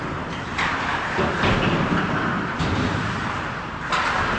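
Hockey rink game noise: a steady rumble with three sharp knocks, about a second in, near the middle and near the end.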